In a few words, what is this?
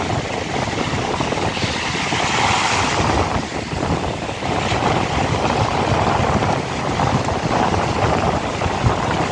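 surf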